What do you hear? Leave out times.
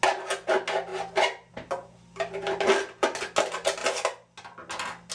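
An aluminium beer can being cut and torn open with a sharp blade.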